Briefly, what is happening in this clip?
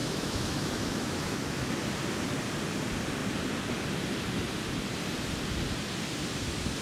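Pacific Ocean surf breaking and washing up a sandy beach: a steady rushing wash of waves.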